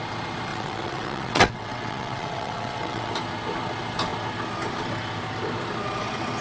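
Tractor engine running steadily, with one sharp click a little under one and a half seconds in and a few faint ticks later.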